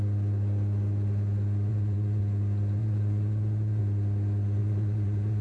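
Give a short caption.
Cabin drone of a Dash 8 Q400 turboprop in its climb after takeoff: the steady low hum of the PW150A engines' six-blade propellers.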